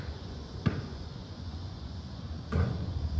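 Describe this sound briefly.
Basketball dribbled on a concrete court.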